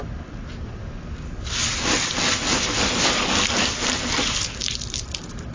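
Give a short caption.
Garden hose spray nozzle spraying water over a cleaned fish held in the hand, the water splattering onto the concrete below.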